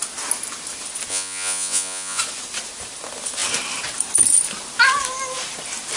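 A domestic cat gives one short cry a little over four and a half seconds in, amid scattered soft scuffling and light knocks as the cat and a Bouvier des Flandres play-wrestle.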